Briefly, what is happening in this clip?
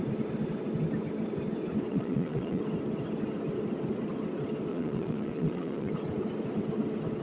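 Steady cabin drone of a small propeller plane in cruise: the engine and propeller hold one even, unchanging pitch, a low hum with a higher tone above it.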